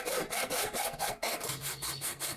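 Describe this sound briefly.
Hacksaw cutting through a rain-gutter downpipe.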